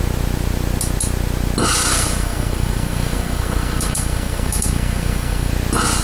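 Computer mouse clicking in quick pairs of clicks, a few times, over a steady low electrical hum. Two short breaths near the microphone, about one and a half and five and a half seconds in.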